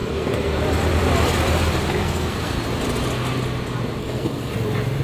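Road traffic going past, a low, steady noise that swells about a second or two in and then eases.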